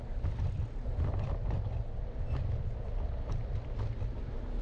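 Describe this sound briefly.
Wind buffeting the microphone of a camera riding along on a moving bicycle, as a steady low rumble with scattered clicks and rattles.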